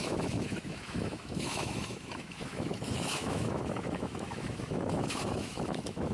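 A plastic bucket scooping and throwing muddy pond water out in repeated splashing sloshes, about four throws roughly every two seconds.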